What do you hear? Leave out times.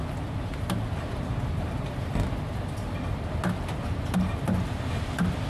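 Gentle, steady rain.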